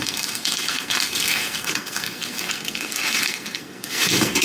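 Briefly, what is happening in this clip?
Plastic food packaging crinkling as it is handled and opened.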